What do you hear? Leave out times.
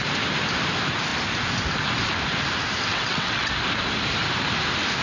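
Sea surf: waves breaking on the shore, heard as a steady, even rushing wash.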